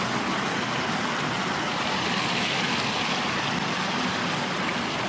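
Steady rush of water pouring over a concrete spillway weir into churning white water below.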